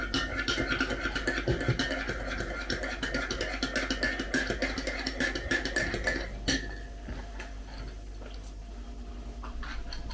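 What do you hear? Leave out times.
Teaspoon stirring a kefir drink in a ceramic mug, scraping and clinking rapidly against the sides.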